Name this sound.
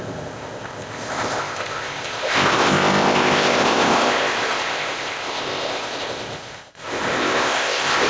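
ocean waves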